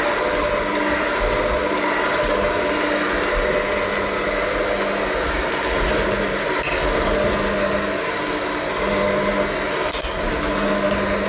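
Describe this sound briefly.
Electric hand mixer running steadily, its beaters working a thick mixture in a stainless steel bowl.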